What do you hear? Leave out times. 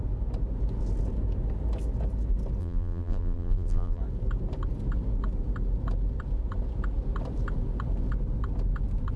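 A car's turn-signal indicator ticking steadily over the low hum of the engine idling inside the cabin, while the car waits to turn into a junction.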